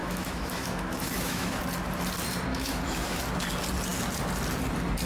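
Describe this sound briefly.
Rustling and crinkling of plastic wrappers and cloth as ratcheting wrenches in a fabric tool roll are handled, over a steady low hum.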